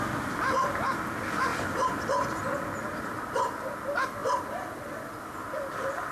S.G. Bosco Street, Pavia, Italy - barking dogs
dogs barking in the country. a Car passes on the dirt road with puddles.
28 October, 11:15